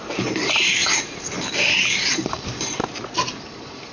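Old Wade & Butcher 7/8 straight razor being honed on a wet Norton combination waterstone: two rasping strokes of the blade along the stone, followed by a few light clicks.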